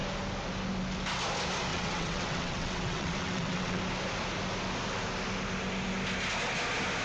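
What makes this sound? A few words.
concrete mixer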